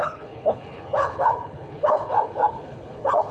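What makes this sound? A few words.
dog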